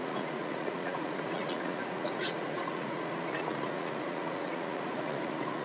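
A few faint computer mouse clicks, scattered and irregular, the loudest about two seconds in, over a steady hiss.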